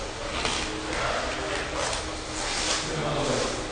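Vinyl wrap being peeled off a car's body panel by hand, giving an irregular, quiet crinkling, with faint voices in the background.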